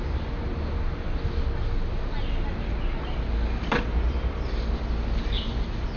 Aly., Ln., Sec., Heping E. Rd., Da’an Dist. - Walking in a small alley
Walking through the market, Walking in a small alley
Da’an District, Taipei City, Taiwan, 21 July 2015, ~08:00